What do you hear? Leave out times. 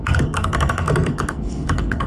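Steady typing on a Royal Kludge RK87 mechanical keyboard: a continuous stream of crisp key clacks, broken by a few short pauses.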